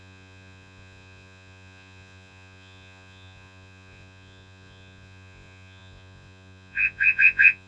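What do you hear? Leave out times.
Yellow-vented bulbul singing.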